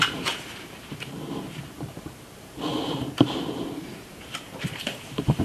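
Pages of a large illustration book being turned and handled: soft paper rustles and light taps, with a quick run of crisper rustles near the end.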